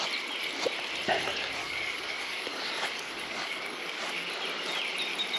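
Spinning reel being cranked steadily, winding in line with a small smallmouth bass hooked on the other end, over a steady background hiss, with a few faint clicks.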